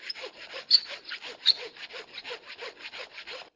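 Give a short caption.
Hand saw cutting firewood.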